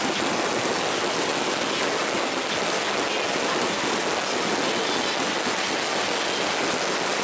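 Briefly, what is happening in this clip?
Fireworks and firecrackers going off in a dense, unbroken crackle, a steady din with no single bang standing out.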